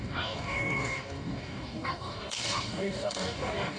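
A sharp crack of a ball hockey stick striking at a faceoff, about two-thirds of the way in, followed by a smaller click a second later. A player's voice is heard shortly before.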